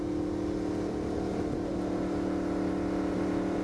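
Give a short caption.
Stock car's V8 engine at full throttle, heard from inside the cockpit, holding a steady high note on the straight.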